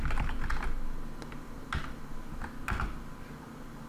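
Typing on a computer keyboard: a quick run of keystrokes in the first second, then a few scattered single clicks.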